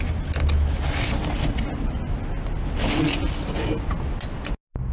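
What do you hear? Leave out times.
Irregular metallic clinks, taps and knocks of hand tools and metal fittings being handled while working under a car, some with a short ring.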